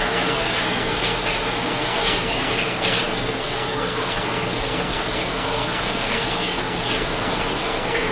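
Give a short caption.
Shower water running steadily.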